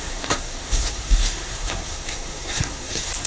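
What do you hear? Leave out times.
Stiff chromium trading cards being handled, flipped and squared into a stack: irregular light clicks and taps, with a few dull bumps as the stack meets the table.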